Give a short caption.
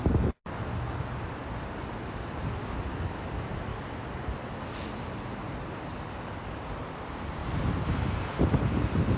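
Busy freeway traffic with cars and heavy trucks passing below.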